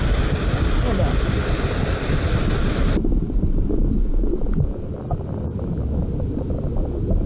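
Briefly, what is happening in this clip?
A shallow rocky mountain stream running, a steady rush of water.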